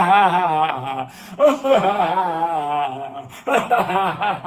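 A man's drawn-out, exaggerated laughing in three long runs, the pitch wobbling up and down through each.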